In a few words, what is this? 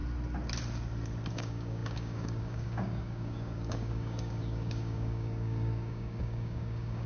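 engine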